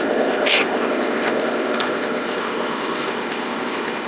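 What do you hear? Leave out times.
HO-scale model trains running on the layout's track: a steady electric-motor whir with wheel and rail noise.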